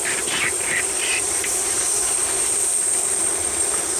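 Antonov An-74's two turbofan engines running steadily on the ground, a constant high-pitched jet whine over a low hum.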